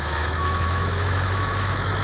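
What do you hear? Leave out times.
Heavy diesel engines of a crawler dozer and a Cat tracked excavator running under work.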